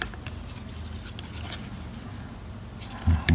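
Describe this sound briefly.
Upper Deck basketball trading cards being leafed through by hand: faint card-edge snaps and rustles.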